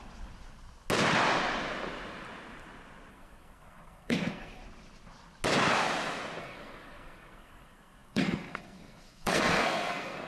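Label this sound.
firework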